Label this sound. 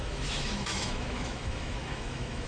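baking dish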